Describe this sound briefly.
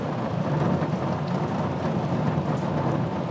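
Steady rain falling with a low, continuous rumble of thunder, and a light patter of drops over it.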